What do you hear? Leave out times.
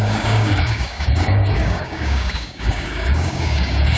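Car engine revving up and down repeatedly under changing throttle while the car drifts on snow.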